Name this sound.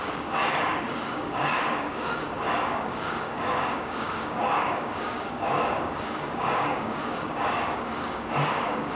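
breathing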